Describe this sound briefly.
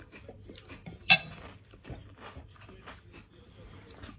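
A woman eating a soft cream-filled kunafa dessert off a spoon: faint chewing and mouth clicks throughout.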